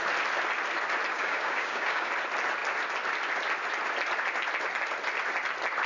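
Audience applauding, a steady loud clapping from many people at the close of a speech.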